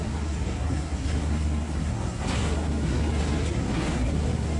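Steady low rumble of ship engines running, with several short hissing bursts about halfway through and near the end.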